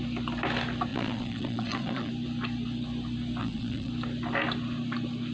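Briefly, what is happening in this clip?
Close-mic chewing of a fried risole pastry and green chili: a run of small crisp clicks and mouth sounds.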